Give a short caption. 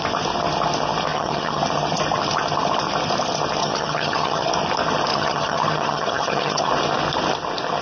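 Yeast-dough doughnuts frying in hot oil in a pan: a steady sizzle full of fine crackles and pops.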